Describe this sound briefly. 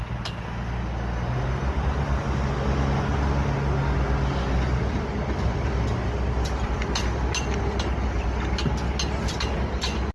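Construction-site noise: a low, steady rumble of heavy machinery runs throughout.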